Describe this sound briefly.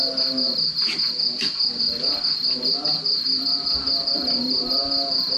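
Crickets chirping in a steady, fast-pulsing trill.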